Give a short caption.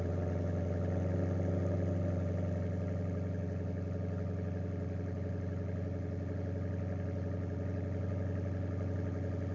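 2017 Dodge Charger Scat Pack's 392 (6.4-litre HEMI V8) idling high on a cold start through a Borla Type S cat-back exhaust, a deep steady rumble.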